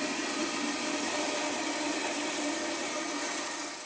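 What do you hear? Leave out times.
Metcraft stainless steel toilet flushing.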